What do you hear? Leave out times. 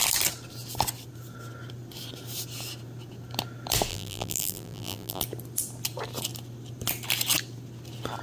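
Label seal and thin plastic wrap being peeled and torn off a small plastic toy capsule.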